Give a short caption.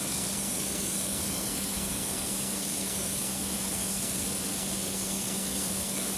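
Steady rushing hiss of steam from the sugar mill's steam line charging a fireless locomotive's tank through a filling hose, over a steady low hum.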